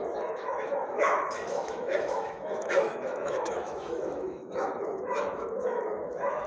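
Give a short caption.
Dogs barking and yipping without a break, many at once, as in shelter kennels.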